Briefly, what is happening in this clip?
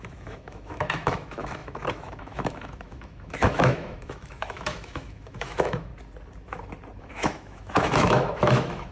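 Cardboard accessory box being opened and handled, with cables, a power adapter and a remote tipped out and set down on a table.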